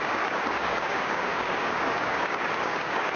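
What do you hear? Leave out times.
Concert-hall audience applauding steadily for the orchestra and conductor.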